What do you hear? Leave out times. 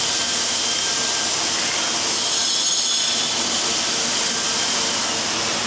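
An electric power tool running steadily and loudly, a continuous whine with a grinding hiss, that does not stop.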